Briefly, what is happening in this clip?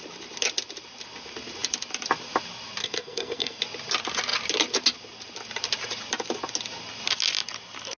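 Clicks, taps and rattles of a Lenovo ThinkPad T440's plastic case being handled and reassembled, with screws driven into the bottom cover by a small screwdriver.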